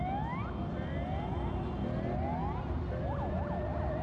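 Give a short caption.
An emergency vehicle's siren sounds over steady city traffic noise.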